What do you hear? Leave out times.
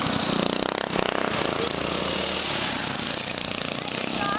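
Go-kart's small petrol engine running at speed around a dirt track.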